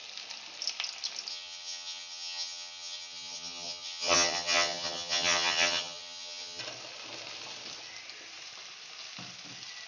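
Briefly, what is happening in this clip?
Cut pumpkin, potato and drumstick pieces dropped into hot mustard oil and spices in a metal kadai, sizzling.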